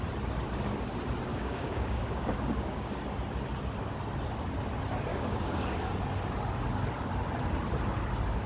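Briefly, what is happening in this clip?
Steady road traffic noise: a low rumble with an even wash of noise above it.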